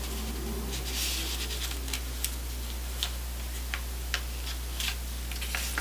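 Origami paper being handled and creased by fingers: scattered faint ticks and crinkles, with a brief rustle about a second in, over a steady low hum.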